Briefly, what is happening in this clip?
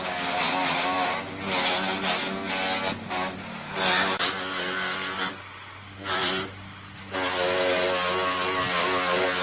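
A power tool's motor running with its pitch wavering under changing load, dropping away briefly several times.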